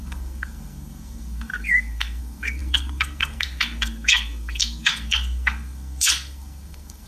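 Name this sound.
budgie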